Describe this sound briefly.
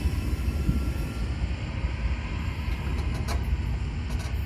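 A steady low rumble at a railroad grade crossing as the crossing gate arms rise.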